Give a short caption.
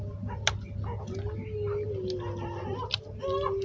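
An animal calling over and over in short rising-and-falling cries, about ten of them, several in close pairs, with faint clicks of wet clay being handled.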